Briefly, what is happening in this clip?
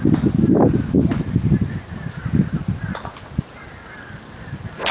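Golf club striking balls: three sharp clicks of clubface on ball.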